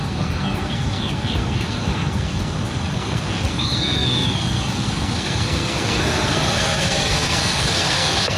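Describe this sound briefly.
DEERC D50 mini quadcopter's propellers buzzing, slowly getting louder as it flies in closer.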